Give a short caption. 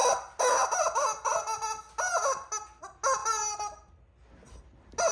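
Squeaky plush toy being chewed by a Bernese mountain dog.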